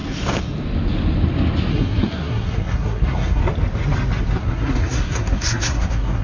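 Wind buffeting the camera microphone, a steady low rumble, with a few light knocks about four and a half to five and a half seconds in.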